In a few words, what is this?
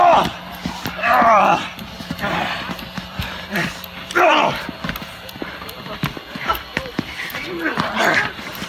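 shouting voices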